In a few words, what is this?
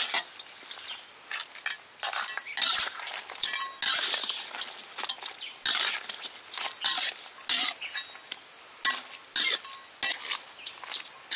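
wok and spatula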